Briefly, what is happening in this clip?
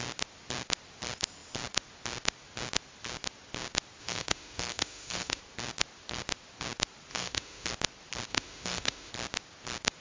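Software-defined radio receiver audio of 2-metre amateur band interference, demodulated in upper sideband.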